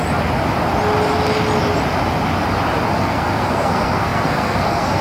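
Steady outdoor ambience: an even low rumble and hiss, with a faint steady hum lasting about a second near the start.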